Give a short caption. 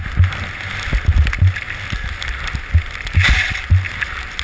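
Skis hissing through deep powder snow on a downhill run.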